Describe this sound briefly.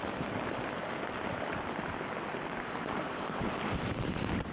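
Rain pattering on a silnylon rain poncho, heard from underneath it: a steady hiss dotted with many small drop ticks.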